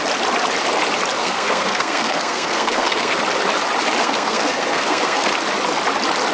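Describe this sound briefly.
Steady, even rushing noise with no distinct events, like flowing water or wind on the microphone.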